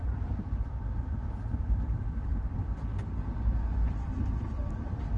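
Passenger train running along the track, heard from inside a coach: a steady rumble of wheels on rails, with a few short knocks along the way.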